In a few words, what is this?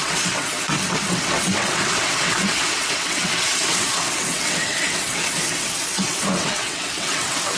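frying pan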